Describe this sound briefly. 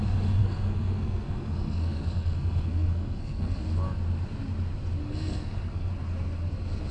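Three EMD SD40-2 diesel locomotives, turbocharged V16s, passing with a deep steady engine drone, heard from inside a car.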